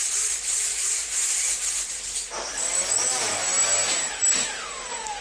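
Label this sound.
electric motor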